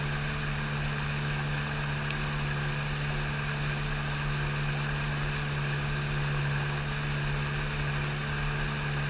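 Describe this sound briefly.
A small boat's motor running at a steady low speed, giving an even low hum.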